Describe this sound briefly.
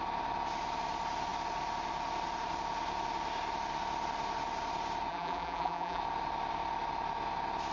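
Spray-painting equipment running steadily during a tractor repaint: a constant high whine over a loud hiss of air.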